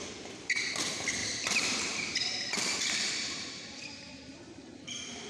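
Badminton rally in an echoing indoor hall: rackets striking the shuttlecock about once a second, with high-pitched shoe squeaks on the court.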